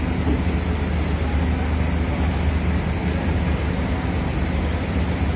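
A steady low mechanical hum from some running machine, unchanging throughout.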